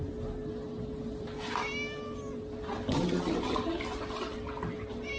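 A kitten meowing twice, a few seconds apart, over milk pouring from a carton into a plastic tub and a steady hum. The sound cuts in abruptly after a short silence.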